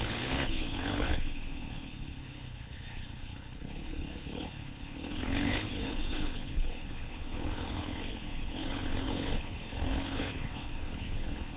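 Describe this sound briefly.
Honda CRF250F dirt bike's single-cylinder four-stroke engine under way, its revs rising and falling again and again as the rider throttles on and off over the trail.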